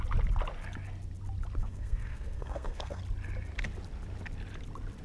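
Small largemouth bass splashing and thrashing at the water's surface while it is reeled in, in short irregular splashes over a steady low rumble.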